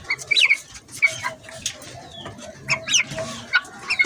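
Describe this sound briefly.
Young Aseel chickens, about four months old, peeping and clucking in short scattered calls.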